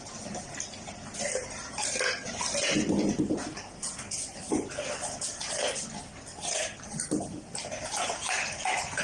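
A pit bull sniffing and snuffling at a carrot on a tile floor, with irregular short sniffs and light knocks as the carrot is nudged across the tile.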